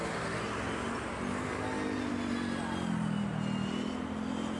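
Boeing 777-200 jet engines running at taxi power: a steady rushing with a faint high whine that slowly falls in pitch, under a lower engine hum that wavers in pitch.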